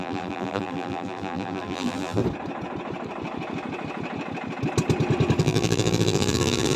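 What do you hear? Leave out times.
The engine of a motorized outrigger fishing boat (bangka) running underway with a steady throb.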